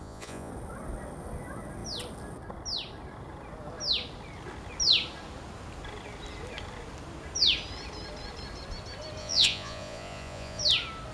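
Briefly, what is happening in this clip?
A bird calling over and over.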